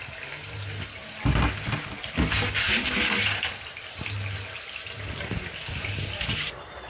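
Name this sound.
water tap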